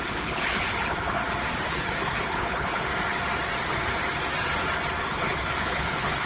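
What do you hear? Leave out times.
Engine of a Roadtec RX-45 cold milling machine running steadily as the machine drives forward onto a lowboy trailer, with a steady whine throughout.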